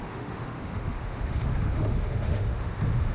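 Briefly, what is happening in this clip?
Fast river current rushing past a canoe held against a rock, with gusts of wind buffeting the microphone.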